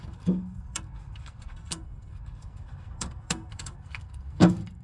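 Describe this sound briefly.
Metal hand tools clinking and tapping against steel fittings, an irregular run of sharp clicks and clanks with a few louder knocks.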